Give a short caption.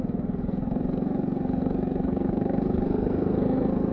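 Honda C70's small single-cylinder four-stroke engine running through its banana-style exhaust.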